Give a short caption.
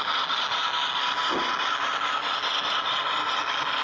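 Model train hopper cars rolling past close by, their wheels rattling and clicking rapidly over the track.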